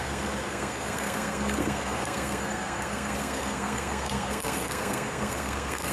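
Fingers mashing and mixing boiled vegetables into rice on a plate, with soft squishing and a few light clicks, over a steady electrical hum.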